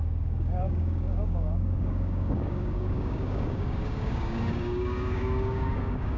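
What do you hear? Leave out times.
A tuk tuk's small engine running steadily as it drives along city streets, with wind buffeting the microphone in the open cab.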